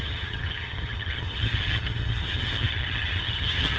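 Wind rumbling on a helmet or body camera's microphone, with the hiss of skis sliding over groomed snow as the skier glides downhill. Both grow louder about halfway through as speed builds.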